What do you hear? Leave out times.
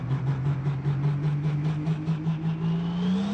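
Case IH Pro Stock pulling tractor's turbocharged diesel engine at full throttle, hauling a weight-transfer sled.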